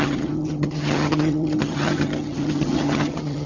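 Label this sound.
footsteps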